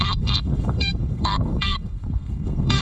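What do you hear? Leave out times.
Garrett AT Max metal detector giving about a dozen short, high-pitched beeps in quick succession as its coil sweeps over the ground: high tones that the detectorist reads as a dense patch of buried lead bullets. Heavy wind noise on the microphone runs underneath.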